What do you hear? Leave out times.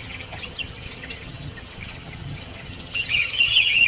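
Steady, high-pitched insect drone, like cicadas or crickets.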